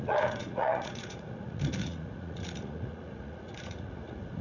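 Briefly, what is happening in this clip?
Steel BBs clicking and rattling as they are loaded into a Daisy Buck 105 BB gun's loading port.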